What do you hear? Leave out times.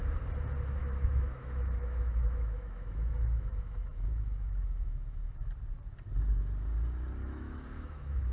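Small underbone motorcycle engine running while being ridden, its pitch rising several times as it accelerates, over a heavy low wind rumble on the microphone.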